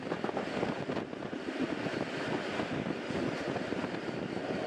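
A train rumbling past, with wind buffeting the microphone. Near the end a steady, high whistle-like tone begins and holds.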